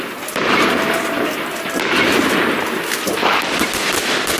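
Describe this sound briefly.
Fireworks going off.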